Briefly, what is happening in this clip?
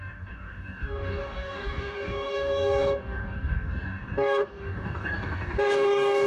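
Grade-crossing warning bell ringing steadily while an approaching Metrolink commuter train sounds its horn in the standard crossing pattern: two long blasts, a short one, and a final long blast that drops in pitch as the train reaches the crossing.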